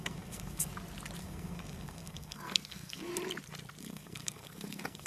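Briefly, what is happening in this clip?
Several kittens and cats lapping cat milk from a dish: an irregular run of small, quick licking clicks, over a low steady hum.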